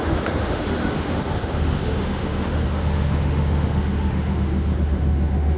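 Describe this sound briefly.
Idling engine of a small cutaway minibus heard up close, a steady low drone as someone walks around the bus during a pre-trip check.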